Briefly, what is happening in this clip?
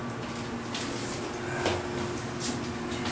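Montgomery hydraulic elevator cab riding, with a steady low hum and a few light clicks and rattles from the cab.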